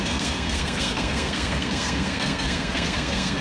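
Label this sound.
freight train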